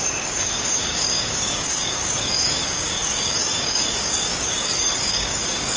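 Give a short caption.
An insect chorus of crickets at dusk.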